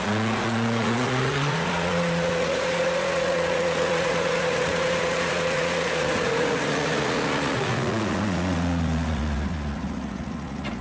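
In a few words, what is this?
car engine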